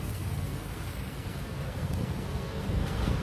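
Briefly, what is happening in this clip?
Steady low rumble of road traffic.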